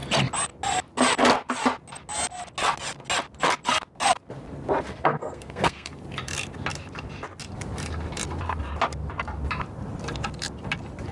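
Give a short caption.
Small steel bolts clinking and scraping in a metal cake pan as they are picked out by hand and set into an aluminium engine oil pan.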